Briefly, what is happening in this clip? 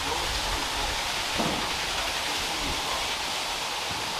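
Water rushing and splashing from the turning Great Laxey Wheel, a steady hiss.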